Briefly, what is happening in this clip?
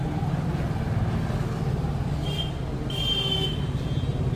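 A motor vehicle engine runs with a steady low rumble.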